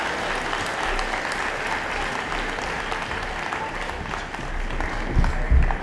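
Audience applauding, the clapping thinning out toward the end. A couple of low thumps come about five and five and a half seconds in.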